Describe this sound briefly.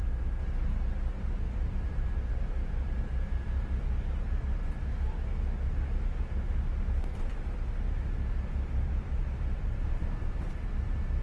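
Double-decker bus running, heard from inside the upper deck: a steady low engine and road rumble with a faint high whine that comes and goes.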